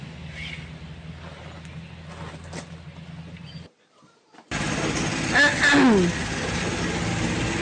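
A low steady hum, then a short break about three and a half seconds in, followed by a person's voice whose pitch bends and glides.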